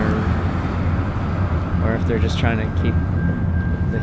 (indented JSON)
{
  "title": "Downtown, Calgary, AB, Canada - King Eddy - Tear it down",
  "date": "2012-04-09 10:11:00",
  "description": "This is my Village\nTomas Jonsson",
  "latitude": "51.04",
  "longitude": "-114.05",
  "altitude": "1044",
  "timezone": "America/Edmonton"
}